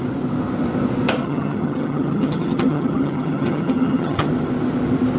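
Steady mechanical hum of a Pit Boss vertical pellet smoker's fan running with the door open, with two sharp metal clicks, about a second in and near the end, as tongs scrape the cooking grate lifting off a rack of ribs.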